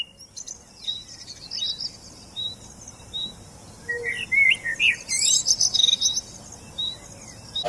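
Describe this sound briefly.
Several songbirds singing together: short chirps and warbled phrases, with one bird repeating a short high note over and over.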